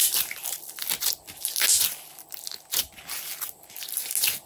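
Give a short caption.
Glossy slime being stretched, folded and squeezed by hand, giving irregular sticky crackles and pops.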